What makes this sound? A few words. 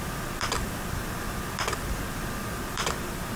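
computer mouse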